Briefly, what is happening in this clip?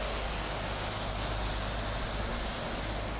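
Street traffic on a snowy city road: a steady rush of tyres and engines, with the low rumble of vehicles swelling and fading as they pass several times.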